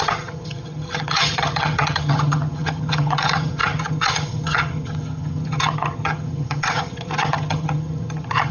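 Ratchet wrench on a long extension clicking in short irregular bursts as fender bolts are loosened and unthreaded, with small knocks of the tool against metal.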